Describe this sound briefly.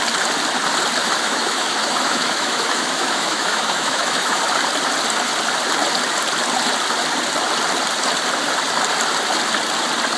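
Shallow rocky stream rushing over stones, a steady even rush of water.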